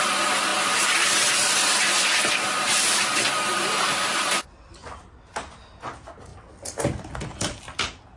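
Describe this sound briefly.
Canister vacuum cleaner running steadily with a high whine as its floor nozzle is worked over wooden decking.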